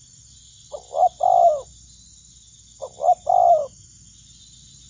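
Spotted dove cooing: two phrases about two seconds apart, each a couple of quick short notes followed by a longer, slightly falling coo.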